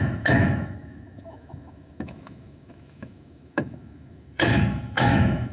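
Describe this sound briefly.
Hammer blows on a block of wood held against a truck's front wheel hub, tapping the new dust cap (grease cap) into place.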